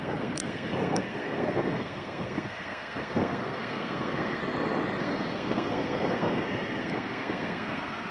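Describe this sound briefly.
Boeing 737-800's CFM56-7B jet engines running at taxi power.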